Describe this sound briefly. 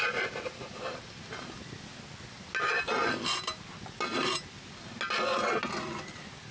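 A knife blade scrapes grilled zucchini pieces out of a hot black metal pan onto a wooden board: four short bursts of metal scraping on metal, with the pieces sliding and dropping.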